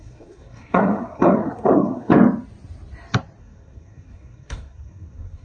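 Four knocks on a wooden door in quick succession, each with a short ring, followed by two sharp clicks.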